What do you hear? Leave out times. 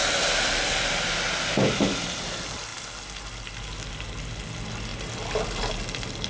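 Tamarind water poured into a pot of hot sesame oil with tempered mustard seeds.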